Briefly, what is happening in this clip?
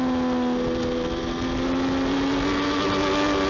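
Triumph Daytona 675R's 675cc inline-three engine at racing revs, its pitch sinking into the corners and climbing again on the throttle, with sudden drops in pitch at each upshift.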